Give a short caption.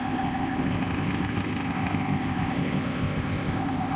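A KAI CC206 diesel-electric locomotive runs past hauling a train, with a steady heavy drone from the engine and the moving train.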